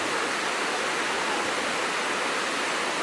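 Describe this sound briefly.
Waterfall cascading over rocks: a steady, even rush of falling water.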